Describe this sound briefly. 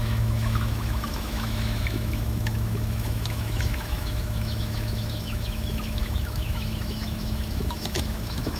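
Boat motor idling, a faint steady low hum.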